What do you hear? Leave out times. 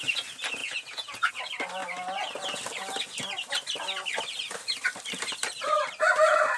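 A pen full of young chicks peeping without pause, a dense chatter of short high cheeps as they feed.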